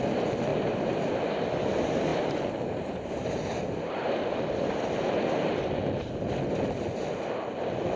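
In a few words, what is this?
wind noise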